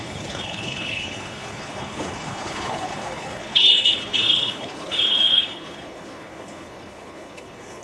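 Street traffic running steadily, with a vehicle horn honking: a fainter beep about half a second in, then three short, loud honks in quick succession around the middle.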